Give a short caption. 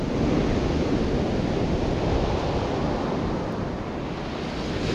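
Ocean surf breaking and washing up a beach, a steady rushing noise that swells now and then as waves break, with wind rumbling on the microphone.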